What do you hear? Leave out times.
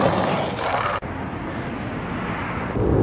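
Skateboard wheels rolling along a rough concrete drainage channel, a steady gritty rumble.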